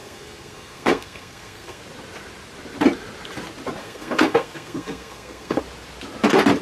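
Short knocks and taps at uneven gaps of a second or two, about six in all, the loudest near the end, against quiet room tone in a small room.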